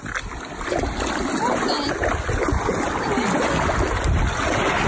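Shallow surf washing up over wet sand, with wind buffeting the microphone as a low rumble, growing louder toward the end.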